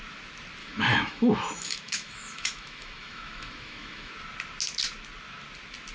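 Steamed blue crab shell cracking and snapping as it is pulled apart by hand: a few sharp clicks, with a quick cluster of louder snaps about five seconds in. About a second in, a brief low two-part grunt-like sound that falls in pitch is the loudest thing heard.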